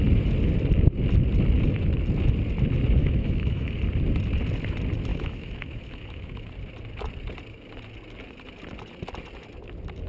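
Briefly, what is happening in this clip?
Mountain bike riding down a dirt singletrack: tyres rolling on dirt and the bike rattling, under a low rumble.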